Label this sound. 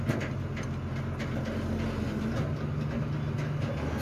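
diesel engine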